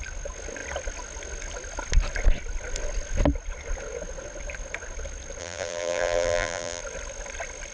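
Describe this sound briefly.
Muffled underwater sound picked up by a submerged camera: a low rumble of water movement with scattered small clicks and a few sharp knocks.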